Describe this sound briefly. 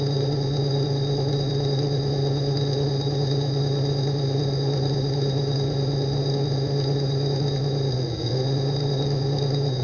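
Small electric motor running steadily with a hum and a high whine.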